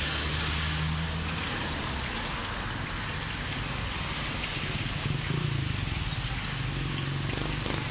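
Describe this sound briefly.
Hot oil sizzling and bubbling steadily in a large wok as battered durian and champedak pieces deep-fry. Underneath is the low rumble of road traffic.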